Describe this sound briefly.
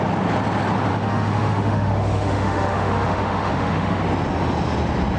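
A herd of cattle on the move, making a loud, steady rumbling din.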